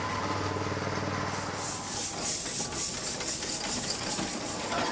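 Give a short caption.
A Fowler AA7 steam ploughing engine running along a road, hissing and rattling on its steel wheels.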